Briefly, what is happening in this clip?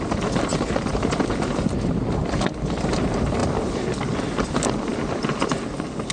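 Wind rushing over the microphone on a fast mountain-bike descent, over the steady noise of tyres rolling on dirt, with frequent short clicks and rattles from the bike over rough ground.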